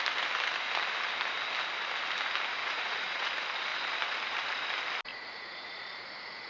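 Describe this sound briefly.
Night woodland ambience through a trail camera's microphone: a steady even hiss with scattered faint ticks.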